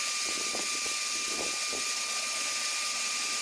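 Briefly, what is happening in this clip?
Parkside heat gun running, blowing hot air onto the plastic bumper.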